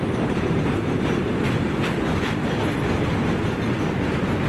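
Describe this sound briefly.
A Chicago 'L' rapid-transit train of Morrison-Knudsen 3200-series and Budd 2600-series cars rolls into an elevated station, its wheels rumbling steadily on the track.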